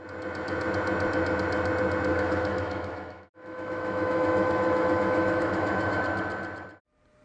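Metal lathe running with a steady whine, its faceplate turning a clamped brass plate as the tool takes light cuts to form an arc. Heard as two stretches that each fade in and out, with a brief break near the middle.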